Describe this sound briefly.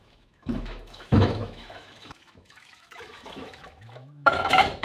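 Irregular hollow knocks and thumps of full 7-gallon plastic water jugs being carried and set down on a wooden floor.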